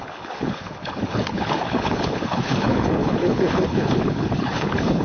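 A hooked fish thrashing and splashing in shallow water at the river's edge. The splashing builds up about half a second in and stays loud.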